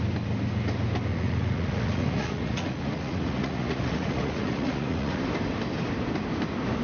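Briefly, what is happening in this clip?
Boxcars of a freight train rolling past close by: a steady rumble and clatter of steel wheels on the rails.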